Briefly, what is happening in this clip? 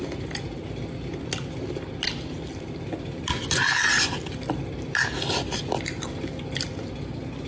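A fork scraping and clicking against a bowl as ice cream is scooped up, in irregular short scrapes and taps with gaps between.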